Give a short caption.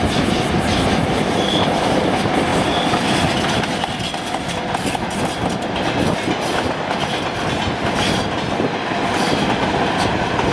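Long freight train hauled by a VL80S AC electric locomotive rolling past, a steady rumble of wagons with wheels clicking over the rail joints.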